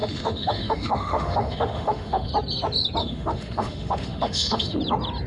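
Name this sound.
chicken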